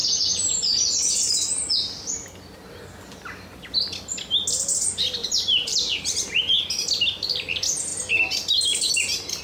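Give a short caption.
Songbirds singing in a dense spring dawn chorus, many quick chirps and warbled phrases overlapping.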